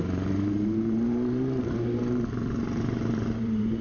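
BMW S1000RR's inline-four engine accelerating. Its pitch rises, drops at a gear change about two seconds in, then climbs again and levels off, with wind rushing over the microphone.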